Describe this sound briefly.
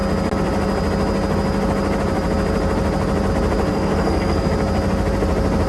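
Helicopter engine and rotor running loud and steady, heard from inside the cabin as it descends and sets down on a lawn.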